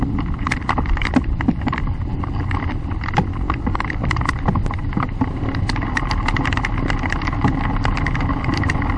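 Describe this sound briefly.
Trail motorcycle engine running steadily at low speed along a rough dirt track, heard from a camera carried on the bike, with frequent sharp knocks and rattles from the ruts and bumps.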